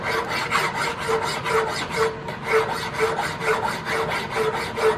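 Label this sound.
file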